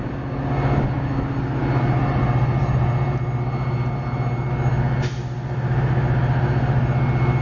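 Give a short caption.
EMD F40PHM-2 diesel locomotive's 16-cylinder two-stroke engine running steadily with a deep, even hum.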